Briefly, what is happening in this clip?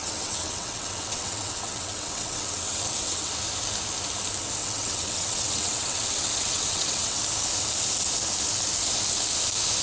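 Strips of beef tenderloin sizzling in a hot frying pan as they are quickly seared, the sizzle starting just after the first piece goes in and slowly growing louder as more pieces are added.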